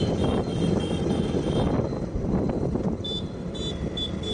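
Motorcycle riding at low speed: engine running with road and wind rumble on the microphone. In the last second and a half a short high beep repeats about twice a second.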